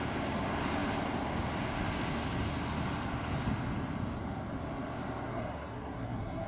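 Steady vehicle noise: engine rumble and a wide even hiss of tyres and wind, with no breaks.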